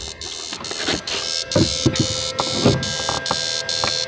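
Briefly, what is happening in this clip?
Electrofishing inverter (Y800, 8-MOSFET) running.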